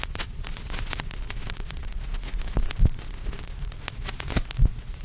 vinyl record noise
quasi